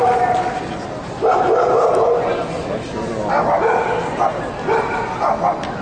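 A dog barking and whining in several separate bursts, some of them drawn out for about a second.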